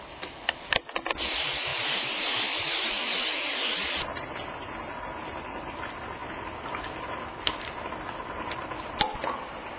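A loud, even hiss that starts and stops abruptly and lasts about three seconds, then quieter kitchen handling noise with a few sharp clinks of utensils or cookware.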